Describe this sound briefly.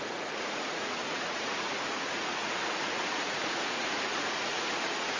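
Loud, steady rush of white water tumbling over rocks in a rocky river cascade.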